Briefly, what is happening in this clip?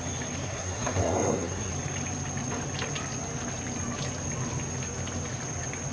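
Thick milk-and-onion gravy simmering in a kadai, bubbling with small scattered pops and plops.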